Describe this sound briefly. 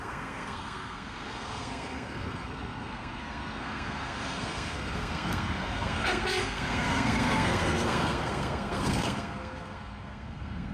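Vehicles passing on a street, the engine and road noise building and fading.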